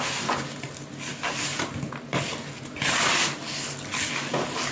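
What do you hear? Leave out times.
Hands kneading a cold-butter sablé dough of butter, icing sugar and ground almonds in a plastic bowl: soft squishing and rubbing against the plastic in uneven strokes.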